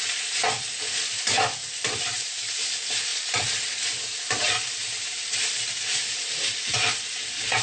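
Sliced sausage frying in oil in a pan, a steady sizzle, with a utensil scraping and knocking against the pan every second or two as the pieces are stirred.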